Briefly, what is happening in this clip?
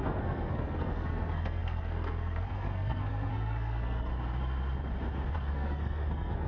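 Honda CBF1000's inline-four engine running at road speed, mixed with steady wind rush on the microphone and tyre noise on a gravel road.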